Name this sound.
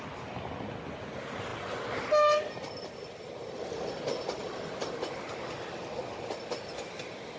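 train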